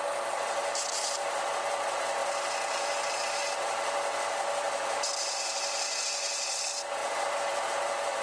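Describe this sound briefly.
Belt sander running steadily with a constant motor hum.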